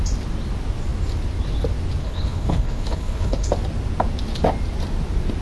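Light scattered taps and clicks, goats' hooves on a wooden slat walkway, over a low steady rumble, with a few faint small bird chirps.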